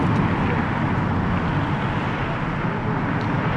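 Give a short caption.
Steady hum of road traffic from passing cars.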